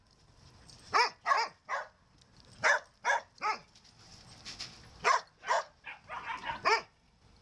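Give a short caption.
Koolie and border collie dogs barking in play: short, sharp barks, mostly in quick runs of two to five, with brief pauses between the runs.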